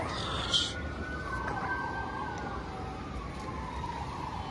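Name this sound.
siren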